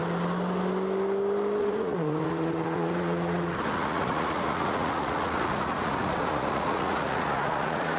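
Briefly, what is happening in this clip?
Modified cars accelerating away one after another. Each engine's pitch climbs as it revs and drops sharply at each gear change, several times over.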